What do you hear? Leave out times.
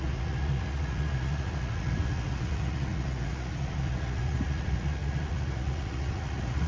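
Crane's engine running steadily during the lift, an even low rumble.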